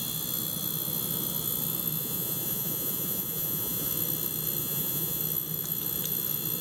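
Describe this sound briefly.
Ultrasonic cleaning bath running while a small pump circulates water through its tubing: a steady hiss with a high-pitched whine over a low hum.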